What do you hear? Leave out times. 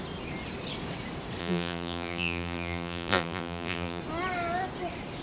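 Birds chirping repeatedly over steady outdoor background noise at a creek.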